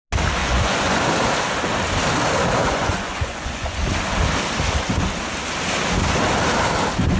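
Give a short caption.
Sea surf washing onto a beach, with wind gusting across the microphone in uneven low rumbles.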